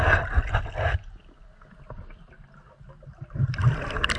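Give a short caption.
Water heard through a GoPro's underwater housing: a muffled low rumble with scattered small clicks.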